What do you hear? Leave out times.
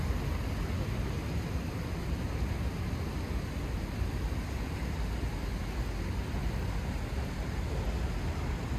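Steady city street ambience at night: an even low rumble of distant traffic with a soft hiss over it, no single event standing out.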